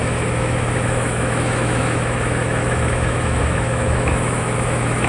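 JISIWEI i3 robot vacuum running, its suction fan and brushes making a steady low hum.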